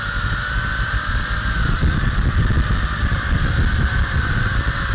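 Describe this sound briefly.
WLToys V262 quadcopter's electric motors and propellers whining, heard from a camera mounted on the drone itself. The pitch wavers up and down as the motors speed up and slow while it manoeuvres. A heavy wind and vibration rumble runs underneath.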